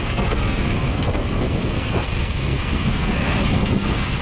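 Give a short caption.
Steady wind buffeting the microphone of a handlebar-view camera on a mountain bike riding a dirt trail, a continuous low rumble.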